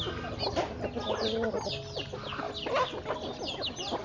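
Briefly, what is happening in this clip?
A flock of chickens clucking and calling continuously with many short overlapping calls.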